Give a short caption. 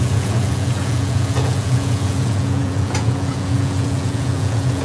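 A metal spoon stirring and scraping chicken pieces in a thick, sizzling curry sauce in a metal frying pan on a gas burner.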